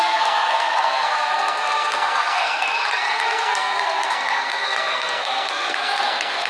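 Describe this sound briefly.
Basketball bouncing on an indoor court under the chatter and shouts of a packed crowd of spectators.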